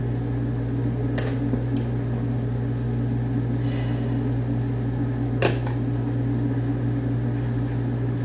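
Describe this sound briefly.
Steady mechanical hum from a running kitchen appliance motor.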